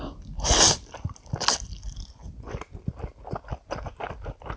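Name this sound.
eating noodles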